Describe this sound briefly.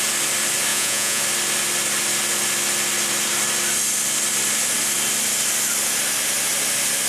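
Dremel rotary tool spinning at high speed while its bit cuts a groove in MDF: a steady whine with a hiss over it.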